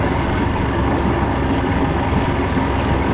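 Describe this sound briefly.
A sailboat's inboard engine running steadily under way, heard from on board as an even drone with a steady hum and whine.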